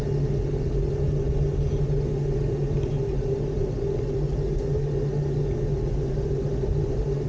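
Steady low rumble and hum of a ropeway gondola cabin travelling along its cable.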